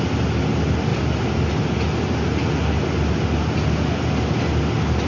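Hitachi diesel-electric locomotive idling at a standstill: a steady low engine throb with an even hiss over it.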